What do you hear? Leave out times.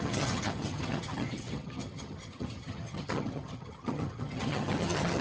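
A room and its contents rattling, clattering and creaking under strong earthquake shaking, over a low rumble.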